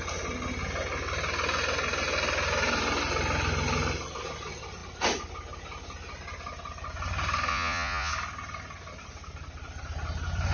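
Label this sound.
tractor engine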